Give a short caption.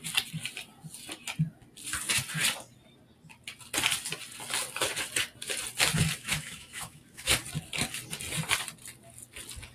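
Irregular rustling and crinkling handling noise in uneven bursts, with scattered sharp clicks.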